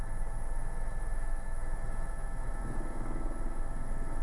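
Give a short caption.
Airbus EC130 helicopter heard from inside its cockpit, rotor turning and Safran turboshaft engine running: a steady deep rotor rumble under a high, thin turbine whine.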